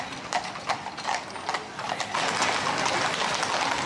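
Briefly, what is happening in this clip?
Hooves of several trotting harness horses clip-clopping on an asphalt road as they pull light two-wheeled carts past, a quick, continuous run of strikes.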